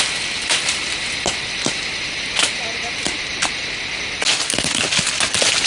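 Green fruit falling from a tree and hitting the ground: scattered single thuds, then a quick flurry of many from about four and a half seconds in.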